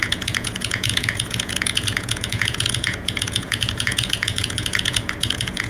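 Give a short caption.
Fast continuous typing on a Monstargear Sangeo65 custom mechanical keyboard with an aluminium plate, stock pre-lubed Owlab Neon linear switches (force-break modded), modded TX stabilizers and GMK Hennessey keycaps: a dense, clacky run of keystrokes.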